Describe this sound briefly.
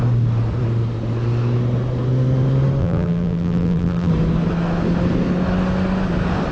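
Suzuki GSX-S1000F's inline-four engine under way.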